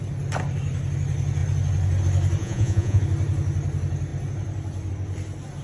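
A motor vehicle's engine running with a fast low pulse, growing louder to a peak about two to three seconds in and then fading, as of a vehicle passing. Just after the start, one sharp chop of a cleaver striking the wooden chopping block.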